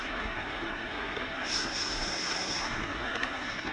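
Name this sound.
lathe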